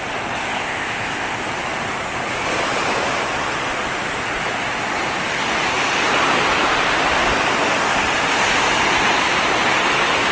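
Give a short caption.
Water washing and rushing in waves, with wind on the microphone.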